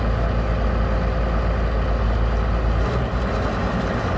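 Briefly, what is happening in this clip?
Diesel engine of a large articulated tractor with a front loader bucket, working hard in deep mud.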